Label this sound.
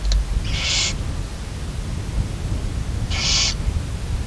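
barn owl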